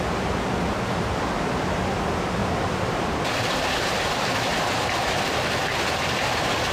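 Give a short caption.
A stream swollen after rain, rushing over rocks as a steady, even rush of water.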